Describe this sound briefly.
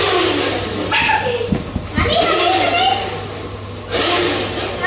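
Children talking and calling out as they play, voices coming and going throughout.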